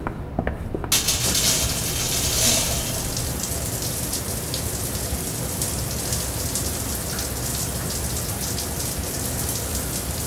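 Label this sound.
running water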